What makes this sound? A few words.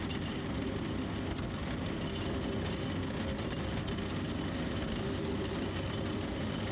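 vehicle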